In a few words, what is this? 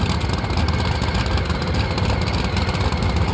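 pulling tractor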